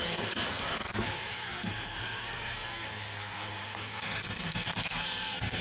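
K'Nex ball machine running: plastic parts and balls clicking and clattering irregularly, with bunches of clicks about a second in and again through the last two seconds, over a steady low hum.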